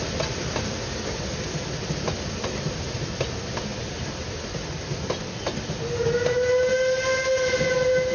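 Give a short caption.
Narrow-gauge passenger carriages rolling past, wheels clicking over the rail joints, growing fainter as the train moves away.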